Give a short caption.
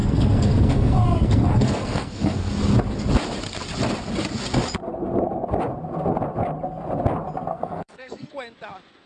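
Race car engines at high revs heard from inside the cockpit, the note rising and falling through the gears, first a Porsche race car on a circuit and later a rally car.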